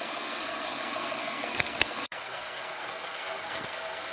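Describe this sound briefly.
1977 International 986 tractor's six-cylinder diesel engine running steadily as the tractor is driven slowly.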